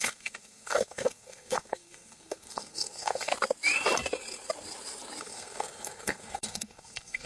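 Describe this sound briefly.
Machete cutting through wild plant stems close to the ground, with scattered snaps and clicks and the rustle of dry leaf litter being handled.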